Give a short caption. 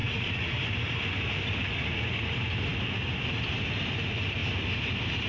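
Railway coaches rolling slowly past on the rails: a steady low rumble of wheels on track with a steady high hiss over it.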